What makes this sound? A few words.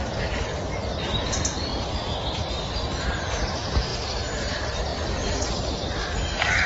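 bird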